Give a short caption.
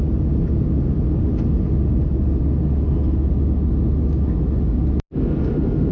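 Steady low rumble of jet engines and rushing air inside a passenger jet's cabin in flight.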